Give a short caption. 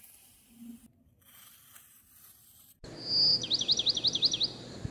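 A small trowel scraping and cutting through damp packed sand, with many sharp taps and clicks. Short, rapid, high chirping trills come in several times in the background.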